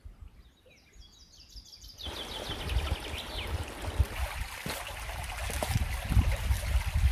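Small birds chirping, then from about two seconds in, a shallow stony creek running steadily, with birds still calling over it and a low rumble underneath.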